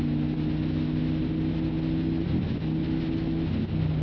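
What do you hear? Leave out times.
Motorcycle engine running at highway cruising speed, recorded from the bike itself, with a steady rush of wind noise.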